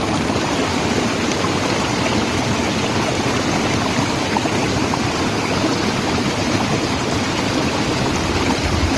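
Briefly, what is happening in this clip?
Water of a small stream flowing over a low rock ledge in a little rapid: a steady rush that does not change.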